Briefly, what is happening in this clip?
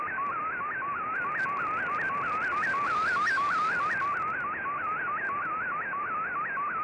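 Shortwave digital-mode broadcast received in AM: an Fldigi MFSK picture transmission. After a short warble and two steady beeps, a fast warbling tone sweeps rapidly up and down over a narrow pitch range while the image is sent. Steady static hiss lies under it.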